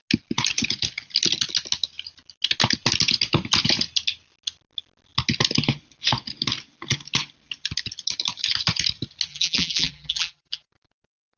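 Typing on a computer keyboard: quick keystrokes in short bursts with brief pauses between them.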